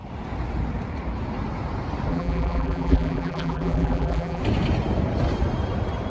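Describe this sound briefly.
Double-decker city bus engine and tyres passing close by over steady street traffic noise.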